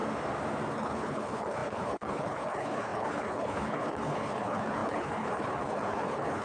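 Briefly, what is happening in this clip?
Military aircraft engines running steadily on the flight line.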